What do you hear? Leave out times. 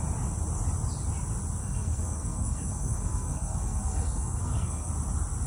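Outdoor rural ambience: scattered short bird chirps and a few brief whistled notes over a steady high-pitched insect-like drone.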